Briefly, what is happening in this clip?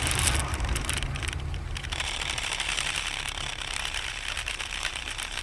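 Car's engine and road noise heard from inside the cabin through a dashcam's microphone.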